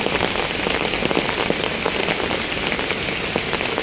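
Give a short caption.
Steady rain falling, with many individual drops striking close by as irregular sharp taps.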